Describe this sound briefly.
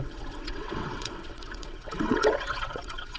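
Water gurgling and sloshing against the camera, with irregular knocks and a few heavier thumps.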